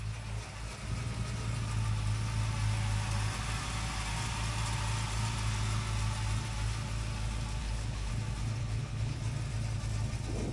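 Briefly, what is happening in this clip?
A 1957 Chevrolet Bel Air's 350 V8, fitted with headers and a dual exhaust with Flowmaster mufflers, running with a steady, deep exhaust note.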